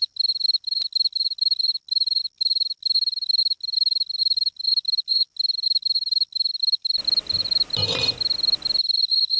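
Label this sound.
cricket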